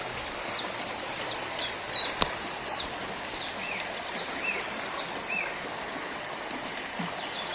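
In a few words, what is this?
stream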